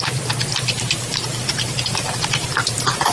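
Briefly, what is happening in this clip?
Close-up eating sounds: chewing of soft, spicy jjamppong porridge with cheese and seaweed flakes, with frequent sharp clicks of chopsticks and a spoon against the pan and bowl.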